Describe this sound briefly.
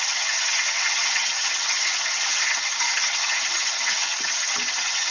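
Small mola fish frying in hot mustard oil in an aluminium kadai, a steady sizzle.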